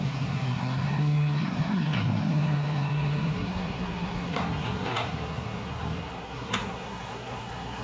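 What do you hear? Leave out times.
Heavy diesel engines of a hydraulic excavator and a six-wheel dump truck running steadily, with occasional sharp knocks as soil and stones are loaded into the truck's steel bed.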